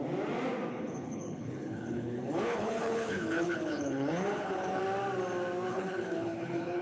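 Motorcycle engine revving under a stunt rider's throttle during a wheelie: the pitch climbs sharply about two and a half seconds in, dips around four seconds, then holds fairly steady.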